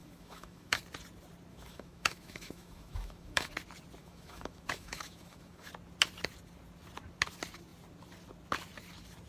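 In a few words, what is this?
playing cards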